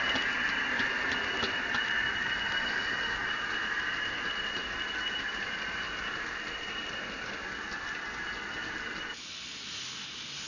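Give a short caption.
4mm-scale model train running on the layout's track, with a steady high motor-and-gear whine over wheel rumble and fine clicking from the rails.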